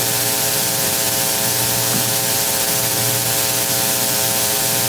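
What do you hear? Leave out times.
Steady electrical mains hum with a stack of even harmonics over faint hiss, the background buzz of the room's sound system or recording chain while no one speaks.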